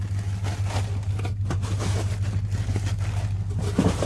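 Clear plastic packing material crinkling and rustling in irregular bursts as it is handled and pulled from a shipping box.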